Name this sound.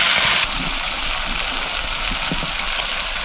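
frying food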